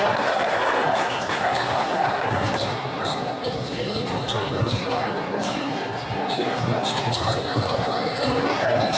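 Live basketball game in a large sports hall: a basketball bouncing on the hardwood court, short high squeaks of shoes, and indistinct shouts from players and spectators.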